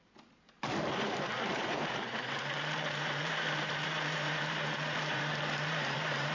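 Countertop blender switched on about half a second in, then running steadily as it blends frozen banana, yam, nuts and milk into a smoothie; a steady motor hum settles in after a couple of seconds.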